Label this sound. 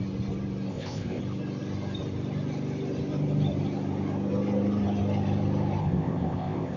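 lawn mower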